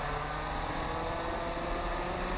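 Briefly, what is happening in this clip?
In-car sound of the MG Lola EX257 sports prototype racing.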